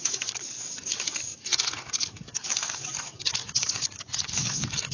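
Aerosol spray-paint can hissing in repeated short bursts, with brief breaks between sprays.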